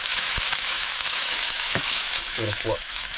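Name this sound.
frying food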